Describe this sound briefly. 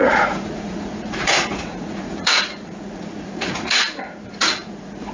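Lid of a stainless steel pot still being handled and taken off with oven mitts: a handful of sharp metallic clanks and knocks.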